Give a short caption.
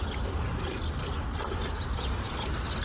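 Hard plastic clicks and clunks of a Toyota 12-disc CD magazine being slid into the trunk-mounted CD changer and the changer's flap pushed shut.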